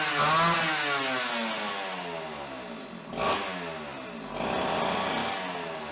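Homelite Super XL Automatic chainsaw's two-stroke engine running unevenly: the revs waver at first, then sag with a falling pitch, with a sharp pop about three and a half seconds in. The saw is struggling to stay running with its carburetor not yet adjusted.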